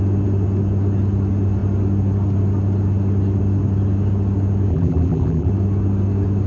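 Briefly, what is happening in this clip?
Steady drone of a turboprop airliner's engines and propellers heard inside the cabin: a loud, even low hum over a rushing hiss, unchanging throughout.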